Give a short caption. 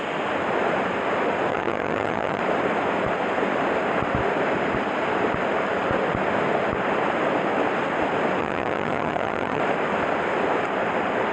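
Mountain stream rushing steadily over a small rocky cascade into a pool.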